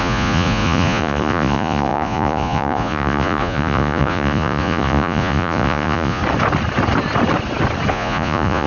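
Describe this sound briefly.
A small boat's engine running steadily, with wind buffeting the microphone.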